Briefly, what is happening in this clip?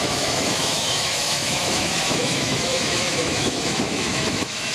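Several racing kart engines running at speed on a circuit, loud and continuous, their pitch rising and falling as the karts accelerate and lift off through the corners.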